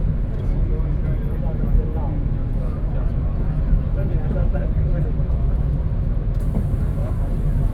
Daan District, Taipei City, Taiwan - in the MRT train